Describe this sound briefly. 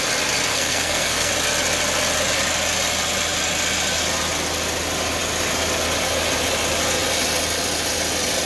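Heavy truck's diesel engine idling steadily.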